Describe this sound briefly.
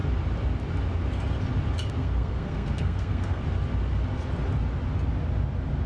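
A steady low rumble of background noise, with a few faint clicks as wires and plastic wire nuts are handled.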